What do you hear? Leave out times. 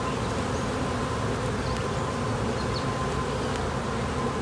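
Steady humming drone of a honey bee colony crowding over an open hive and a frame of comb lifted out of it.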